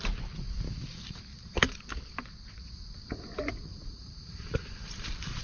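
Garden pump sprayer spraying diesel fuel into a brush pile: a steady high hiss, with scattered snaps and crackles of twigs and dry leaves.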